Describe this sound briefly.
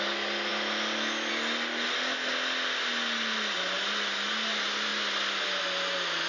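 Turbocharged diesel engine of a pro stock pulling tractor under full load hauling the sled.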